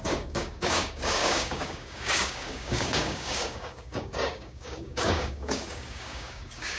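A small cutting tool slicing and scraping along the edges of a large corrugated cardboard box in several uneven strokes, with the cardboard rustling and knocking as the box is handled.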